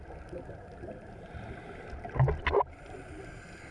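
Muffled underwater background noise picked up by a camera in its waterproof housing, with a short burst of gurgling rumble about two and a half seconds in.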